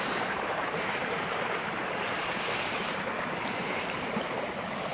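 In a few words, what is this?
creek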